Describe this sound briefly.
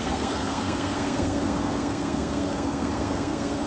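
2016 International semi-truck's diesel engine being revved.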